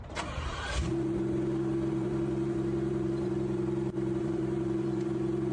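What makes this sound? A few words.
car engine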